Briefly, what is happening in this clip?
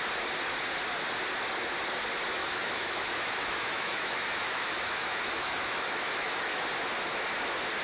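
Dense mass of firecrackers going off together.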